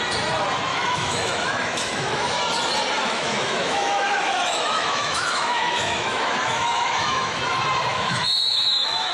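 Crowd of spectators shouting and cheering in a gymnasium, with a basketball being dribbled on the hardwood. Near the end a referee's whistle is blown once, a high steady tone about a second long, stopping play for a foul.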